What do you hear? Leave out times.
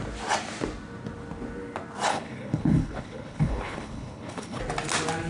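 Sealed cardboard trading-card boxes being handled, stacked and set down on a table, giving irregular taps and knocks, mixed with crinkling of plastic wrap and a foil pack.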